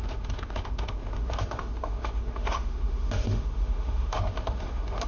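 Light plastic clicks and taps as the bottom access covers of an Acer laptop are pried loose and lifted off, with two louder knocks about three and a half seconds in.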